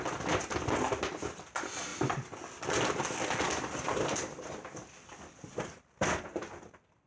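Paper rustling and crinkling with sharp knocks and clicks of handling, as a wrapped present is opened; it stops about a second before the end.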